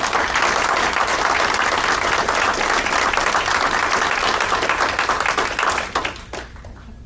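Audience applauding: many hands clapping in a dense patter that dies away about six seconds in, with a few last claps just after.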